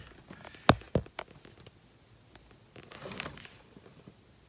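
Two quick sharp clicks about a second in, then a brief soft rustle around three seconds in, like handling noise in a car cabin.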